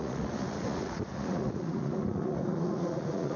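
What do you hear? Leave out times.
Steady rushing roar of the Black Knights' F-16 fighter jets flying overhead, mixed with wind on the microphone.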